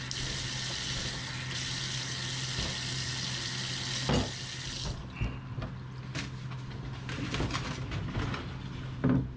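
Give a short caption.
Kitchen faucet spraying water into a stainless steel sink, with a sponge rinsed and wiped over a plastic cutting board.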